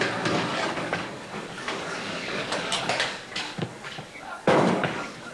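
A run of knocks and clatters with a loud bang about four and a half seconds in, the loudest sound here, and voices underneath.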